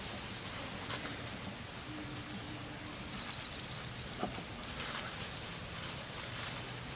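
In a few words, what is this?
bird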